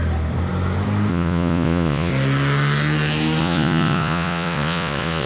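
Vintage open-top racing car's engine accelerating hard, its note rising steadily in pitch for several seconds before levelling off near the end.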